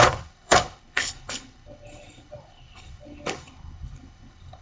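Pliers and other metal hand tools clinking in a metal tool tray, then a few separate light clicks and knocks as things are handled on the workbench.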